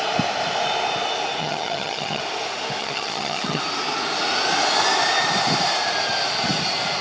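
Jet airliner engines running on the runway in the distance: a steady jet roar with a high whine, one whine rising and then falling in pitch across the second half.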